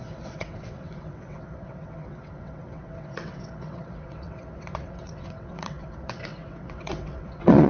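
Cats eating dry kibble from ceramic bowls: faint scattered crunching clicks, a few a second at most. Near the end, one loud dull thump.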